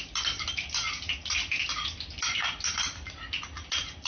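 A metal spoon scraping and clinking against a glass bowl in quick, irregular strokes as thick ghee is scooped out into a steel kadai.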